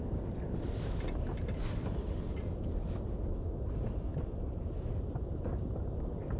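Steady low rumble around a small inflatable boat at sea, with a few light clicks and taps from hands working a fishing rig.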